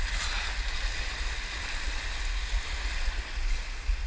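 Surf washing and foaming over shoreline rocks, a steady hiss, with wind buffeting the microphone in a heavy low rumble.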